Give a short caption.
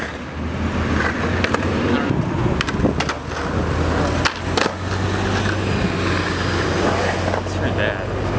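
Skateboard wheels rolling over stone-tile paving with a steady rumble, broken several times by sharp clacks of the board popping and landing.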